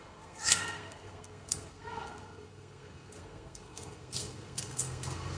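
Irregular sharp snips and clicks of a hand-held cutting tool, with one loud click about half a second in and a quick run of clicks near the end.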